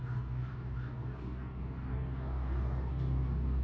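A bird calling about five short times in quick succession in the first second and a half, over a steady low hum that is the loudest sound throughout.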